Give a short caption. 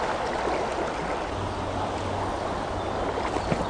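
Shallow river running fast over stones and weed: a steady rush of water.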